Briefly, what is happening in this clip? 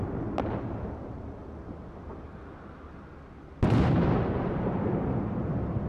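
Aerial fireworks going off.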